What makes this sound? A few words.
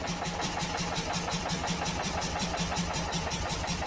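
hot-bulb engine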